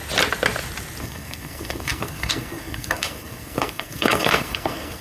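Scattered light clicks, taps and rag rustles from hands working small parts out of a chainsaw's clutch side, with a quick cluster of sharper clicks near the end.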